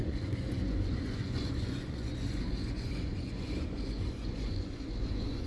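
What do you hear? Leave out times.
Wind buffeting the microphone and a steady low rumble while riding a fixed-grip four-seat chairlift.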